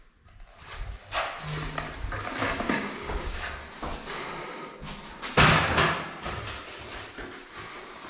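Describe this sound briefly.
Scrapes and knocks of a plastering spatula working finishing compound across a wall, irregular and uneven.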